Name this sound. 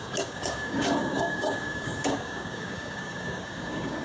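velcro brush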